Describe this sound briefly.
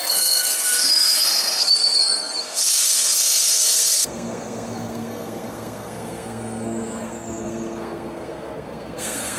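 A New Jersey Transit commuter train running past on steel rails, its wheels squealing with high thin tones over a steady rush of rail noise.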